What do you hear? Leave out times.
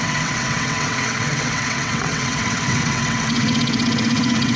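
MicroLux mini milling machine running with a 3/8-inch end mill cutting a steel crank blank: a steady motor whine with grinding cutting noise.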